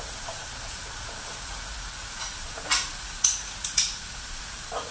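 A few light metallic clicks and ticks from a screwdriver and Torx screws being hand-threaded into the blade cover of a planer's cutterhead. The clicks are scattered, mostly in the second half, over a low steady hum.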